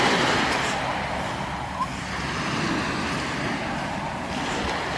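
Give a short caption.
Small waves breaking and washing up a sandy shore.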